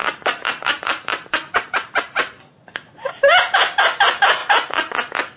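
Rhythmic laughter, a quick run of 'ha-ha-ha' pulses about five a second, breaking off around the middle and starting again louder.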